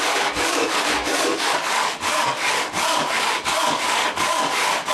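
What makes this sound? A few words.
hand saw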